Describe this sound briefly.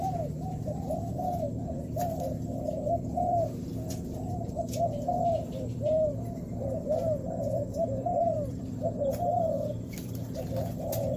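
Many spotted doves cooing at once, their short rising-and-falling coos overlapping almost without pause, over a steady low hum.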